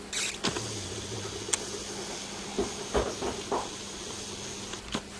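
Camcorder zoom motor running for about four seconds as the lens zooms out, starting and stopping abruptly, with several knocks and clicks from handling the camera.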